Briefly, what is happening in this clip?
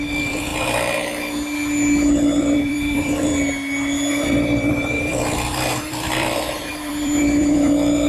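Electric mixer motor running steadily with a whine, its beaters working cake batter in a bowl.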